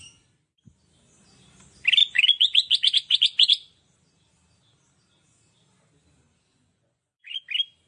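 Kutilang emas (ruby-throated bulbul) calling. About one and a half seconds in it gives a fast run of about a dozen short upward-sweeping notes, roughly seven a second, and near the end two more short notes.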